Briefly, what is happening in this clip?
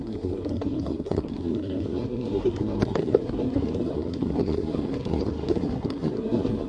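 Mountain bike rolling fast over a gravel forest track.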